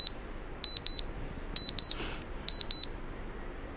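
Countdown timer alarm beeping in high-pitched double pips, four pairs about a second apart, signalling that the countdown has run out to zero.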